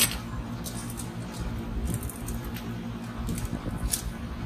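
Kapton tape being handled and pressed down by fingers around the edge of a resin printer's LCD screen: scattered soft crinkles and ticks, a sharper one just at the start, over a steady low hum.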